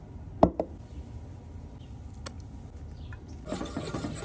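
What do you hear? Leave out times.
Raw chicken wings being tossed in sauce in a stainless steel bowl, with scattered sharp clinks and knocks against the metal.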